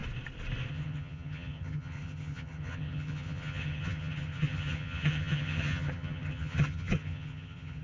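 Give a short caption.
Mountain bike ridden fast over a bumpy, muddy dirt track: wind rushing over the camera's microphone, with tyres rumbling and the bike rattling.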